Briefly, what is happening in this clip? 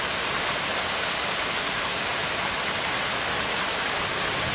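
Recorded rain falling steadily, an even hiss of drops that holds the same level throughout.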